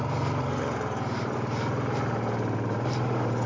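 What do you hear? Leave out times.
Royal Enfield single-cylinder motorcycle engine running steadily at low revs, rising and falling a little, with frequent short clicks and rattles over it.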